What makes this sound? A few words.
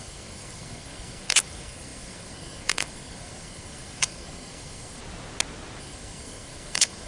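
clicks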